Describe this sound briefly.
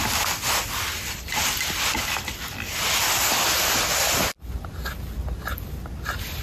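Light metallic clicks and taps as a lid is fitted onto a metal cup and its small folding wire handle is worked.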